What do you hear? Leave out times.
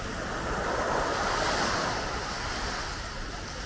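Sea surf on a beach.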